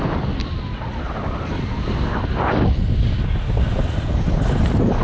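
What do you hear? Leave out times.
Airflow buffeting the camera microphone in flight under a tandem paraglider.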